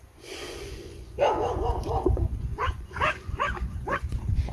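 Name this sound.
animal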